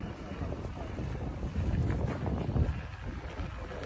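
Wind buffeting the phone's microphone in a steady low rumble, with indistinct voices of people around.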